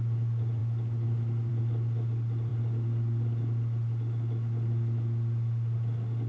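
Drobo 5D3 hard-drive enclosure giving off a loud, steady low hum with fainter overtones. This is vibration from its spinning drives, which the owner blames on the enclosure not sitting flat on all its feet.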